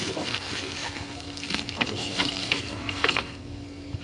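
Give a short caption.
Clear plastic stretch wrap crinkling and crackling in irregular bursts as it is cut and pulled off a new inverter's casing.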